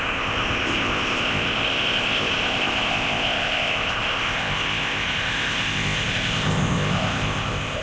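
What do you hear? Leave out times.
Fire engine's diesel engine running and revving as it pulls out of the station and drives past.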